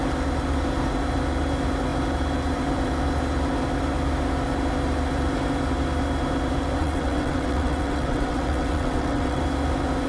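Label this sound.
engine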